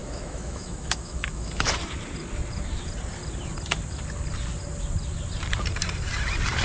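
Insects buzzing and chirping steadily, about two chirps a second, over outdoor background noise. A few sharp clicks are scattered through it, and the sound grows a little louder toward the end.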